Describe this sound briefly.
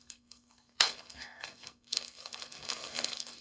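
Soft crinkling and rustling of packaging as costume jewelry is taken out and handled.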